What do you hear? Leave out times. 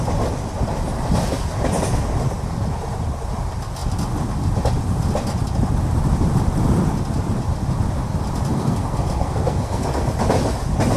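Express passenger train running on the rails: a steady loud rumble with the clickety-clack of wheels over rail joints.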